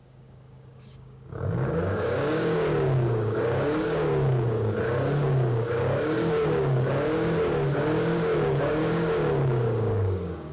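Ford Figo diesel engine with an aftermarket exhaust, idling and then revved hard over and over: about eight quick rises and falls in pitch, loud at the tailpipe, before it drops back to idle near the end.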